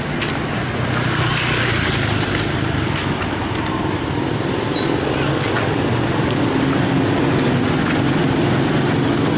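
Street traffic: motorbike and car engines running steadily as vehicles go by, with one passing louder about one and a half seconds in.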